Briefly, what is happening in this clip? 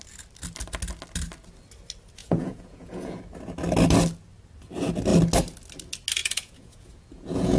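Utility-knife blade shaving and scraping a bar of dry, crumbly white soap.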